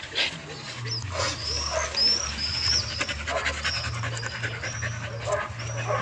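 Keeshond puppy panting. From about a second in, a run of short high chirps repeats roughly once a second.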